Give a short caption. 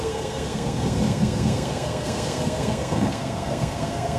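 Siemens C651 metro train running, with its traction motor whine rising slowly in pitch as it gathers speed over the rumble of wheels on rail.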